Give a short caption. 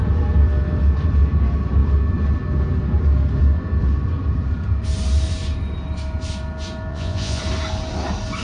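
ASEA M31 tram coming to a halt.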